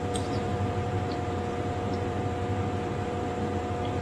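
Room tone: a steady low hum with two faint steady tones running under it, and a few faint short ticks in the first half.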